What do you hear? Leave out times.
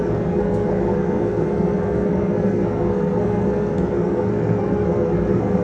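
A woodshop machine motor running steadily: a constant hum with one strong, unwavering tone, and a few faint ticks on top.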